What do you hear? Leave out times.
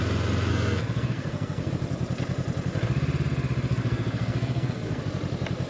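Honda CB500X parallel-twin engine running as the bike is ridden. It is a steady low hum, with the revs rising and falling a few times.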